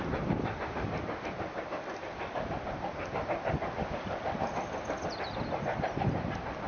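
Steam locomotive working a train, its exhaust chuffing steadily against a steady background rush with wind on the microphone. A brief high falling chirp about four and a half seconds in.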